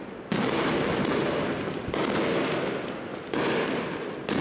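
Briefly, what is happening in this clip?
Aerial fireworks display.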